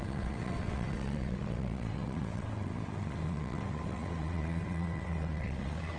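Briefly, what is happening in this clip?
Helicopter engine and rotor running, heard from inside the cabin: a loud, steady drone with a steady high whine over it.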